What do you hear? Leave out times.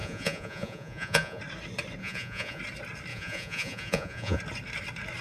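A big spoon stirring egg batter in a mixing bowl: steady scraping with scattered clicks of the spoon against the bowl.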